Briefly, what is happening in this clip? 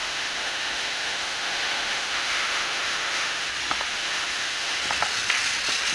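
Battery-powered Tomy plastic toy trains running on plastic track, a steady whirring hiss with a few faint clicks.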